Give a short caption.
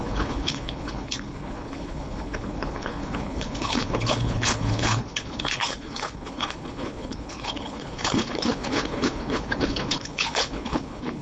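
A person eating close to a microphone: chewing and biting with many sharp, crisp crunches at an irregular pace, coming in denser runs several times.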